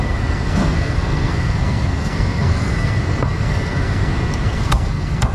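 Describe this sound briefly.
Cleaver chopping meat on a chopping block.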